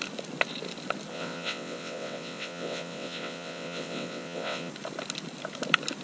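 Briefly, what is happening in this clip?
Underwater coral reef soundscape: a continuous crackle of dense small clicks, with a few sharper, louder clicks standing out now and then.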